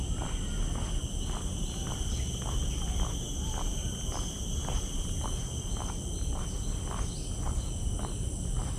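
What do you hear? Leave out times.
A steady chorus of insects, several shrill high tones held unbroken, over regular footsteps on a wooden boardwalk, with a steady low rumble underneath.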